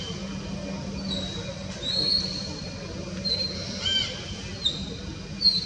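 A series of short, high-pitched chirping and squeaking animal calls, one every second or so, over a steady low hum.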